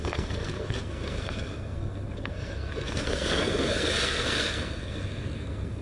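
A hooked tarpon thrashing and splashing at the surface beside the boat, with a burst of heavy splashing lasting about two seconds, a little under three seconds in. A few sharp clicks come before it, over a steady low rumble.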